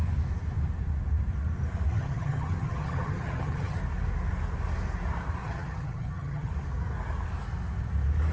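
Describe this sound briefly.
Steady low rumble of a car travelling at highway speed, heard from inside the cabin.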